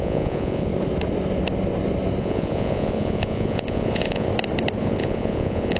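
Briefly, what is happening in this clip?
Motorcycle cruising at speed.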